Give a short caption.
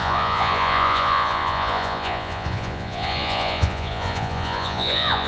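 A volleyball bouncing on the hard court floor amid players' shouts and chatter in a large hall. There are four short, high whistle blasts.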